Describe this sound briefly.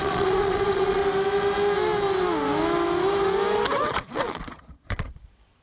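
Walkera Rodeo racing quadcopter's motors and propellers whining steadily, the pitch dipping and rising with the throttle.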